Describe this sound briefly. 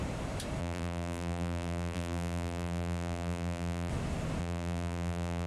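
Inside the cabin of a 2016 MCI D4500CT coach running on compressed natural gas: its Cummins Westport ISX12 G engine runs steadily under the rumble of tyres and road, a constant heavy low noise.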